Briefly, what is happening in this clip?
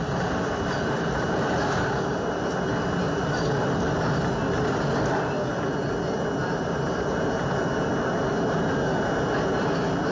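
R42 New York subway train running through the tunnel, heard from inside the front car: a loud, steady roar of wheels on rails and running gear, with a thin steady high tone through it.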